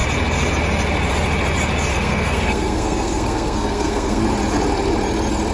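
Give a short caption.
John Deere 4320 tractor's diesel engine running steadily at low speed while its front loader works a round hay bale.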